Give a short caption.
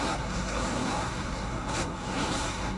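A fire hose spraying water onto a burning car.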